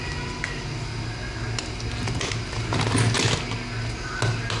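Small clicks and taps of plastic candy toys and wrappers being handled, with a short cluster of clicking and crinkling about three seconds in and two sharp clicks near the end, over a low steady hum.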